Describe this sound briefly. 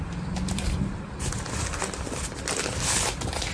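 Crinkling and rustling of white wrapping as wrapped accessories are handled and pulled out of a shoulder bag, in many short, irregular crackles. A steady low hum runs underneath.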